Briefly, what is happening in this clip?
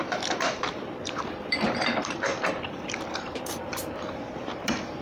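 Close-miked chewing and biting of cabbage greens and rice, with irregular wet crunches and short clicks of forks against the plates.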